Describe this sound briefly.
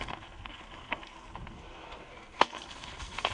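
Hardtail mountain bike riding over leaf-covered dirt singletrack: tyres rolling on the trail, with scattered sharp clicks and rattles from the bike.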